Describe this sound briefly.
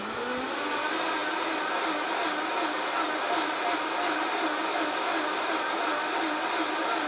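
Vitamix blender blending oats for oat milk.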